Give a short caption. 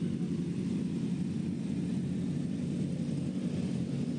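Parked superbike engines idling: a steady low engine drone that holds an even pitch and level, with no revving.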